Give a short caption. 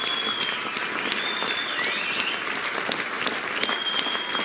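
A concert audience applauding after a brass band piece.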